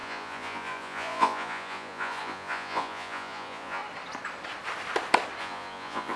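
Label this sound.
tennis ball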